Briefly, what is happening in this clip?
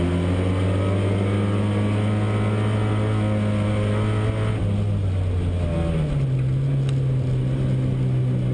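Euro Rod race car engine heard from inside the car while racing.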